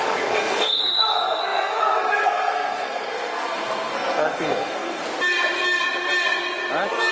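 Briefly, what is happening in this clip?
Players and coaches shouting and calling during a water polo game, their voices echoing in an indoor pool hall, with a few short high steady tones among them.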